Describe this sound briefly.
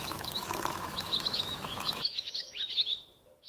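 Small songbirds chirping and singing, in two stretches with a silent gap between.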